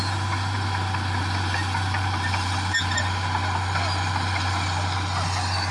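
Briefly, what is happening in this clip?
Diesel engine of a heavy earthmoving machine running steadily with a low drone.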